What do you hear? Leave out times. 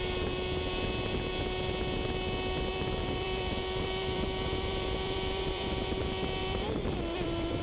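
Honda CBR 600 F3's inline-four engine running steadily at high revs under way, with rushing wind noise.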